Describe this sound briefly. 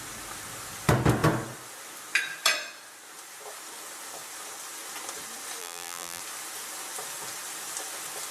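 Chopped carrots being added to a hot frying pan and stirred with a wooden spatula.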